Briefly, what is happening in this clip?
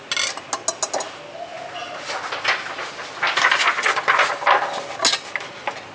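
A blunt kitchen knife drawn again and again across a sheet of paper: a run of short, irregular rustling and scraping strokes, with the paper crumpling and tearing instead of being sliced cleanly, the sign of a dead cutting edge.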